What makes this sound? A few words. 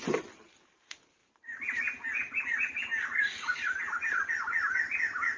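animal call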